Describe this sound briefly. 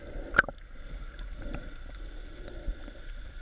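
Underwater sound through a GoPro Hero 3's waterproof housing while snorkelling.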